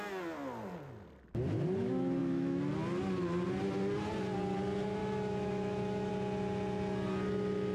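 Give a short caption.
Can-Am Maverick X3 XRS side-by-side's turbocharged three-cylinder engine during a tyre burnout.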